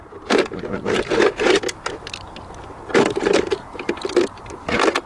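Scattered metallic clicks and rattles from a Vickers machine gun being loaded by hand, its webbing ammunition belt of cartridges drawn through the feed. No shots are fired.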